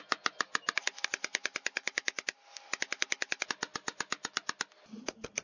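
Hammer rapidly striking a lead fishing sinker on a small steel bench anvil, about seven or eight blows a second, flattening the pyramid-shaped weight into a disc. The hammering breaks off briefly near the middle, runs on again, and ends with a few separate taps.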